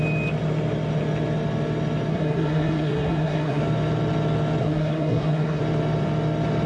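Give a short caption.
Engine of a forage chopper rig running steadily under load while cutting standing corn for silage, heard from the cab.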